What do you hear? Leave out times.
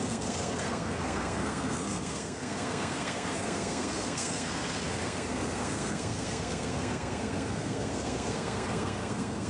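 Double-stack intermodal container train of well cars rolling past close by: a steady, loud rumble of steel wheels on the rails, with a constant clatter of wheel clicks.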